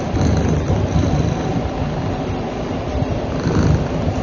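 Domestic cat purring close by: a continuous low rumble that swells and fades in rhythm, with three short, very high chirps over it.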